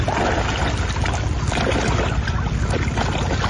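Water splashing and churning as a mass of feeding fish thrash at the pond's surface, with a sharp splash at the very start and smaller irregular splashes after it.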